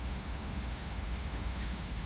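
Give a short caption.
Steady, high-pitched drone of insects singing.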